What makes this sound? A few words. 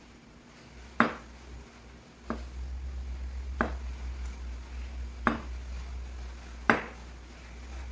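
knife chopping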